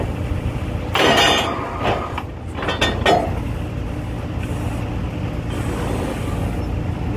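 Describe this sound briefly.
Truck-mounted borewell drilling rig running with a steady low drone.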